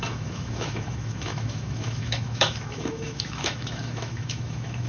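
Eating sounds: a hand mixing biryani rice on a plate and chewing, heard as scattered soft clicks and smacks over a steady low hum.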